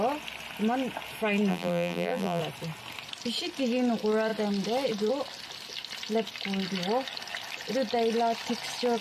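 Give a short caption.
Rohu fish pieces frying in hot oil in a non-stick pan, a steady sizzle.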